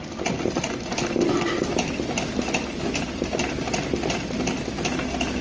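Sewing machine stitching free-motion embroidery: an even run of needle clicks, about four a second, over a low running hum.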